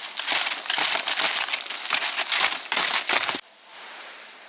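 Touring skis and poles crunching on snow as a skier steps along, about two crunches a second, cutting off abruptly about three and a half seconds in.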